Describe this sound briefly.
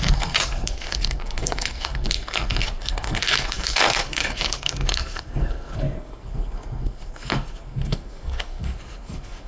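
Foil wrapper of a Pokémon Sword & Shield booster pack crinkling and being torn open.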